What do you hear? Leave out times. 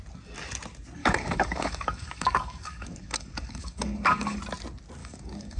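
Wood fire burning in a pit in the ground: many sharp, irregular crackles and pops from the burning firewood over a low rush of flames.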